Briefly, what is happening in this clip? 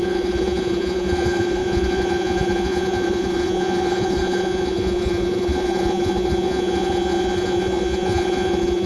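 CNC router spindle running steadily with a constant whine while the bit cuts grooves into a wooden sheet.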